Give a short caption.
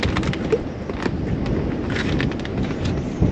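Steady wind rumble and water noise from a boat on choppy water, with small waves slapping irregularly against the hull to make scattered light clicks and slaps.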